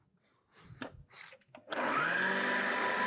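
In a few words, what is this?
food processor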